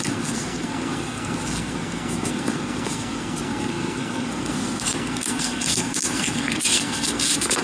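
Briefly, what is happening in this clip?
Pen writing on paper.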